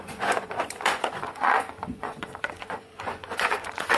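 Clear plastic blister packaging crackling and rustling as it is handled and cut free with scissors, in a series of short scrapes and clicks.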